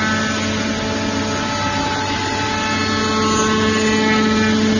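Five-axis CNC router's spindle running steadily while machining solid wood: a constant whine made of several held tones over a hum and a haze of cutting noise.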